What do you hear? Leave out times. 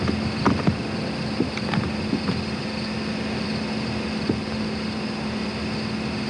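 A steady low hum over even hiss.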